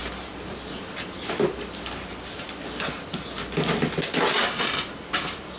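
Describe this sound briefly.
Cardboard shipping box being opened by hand.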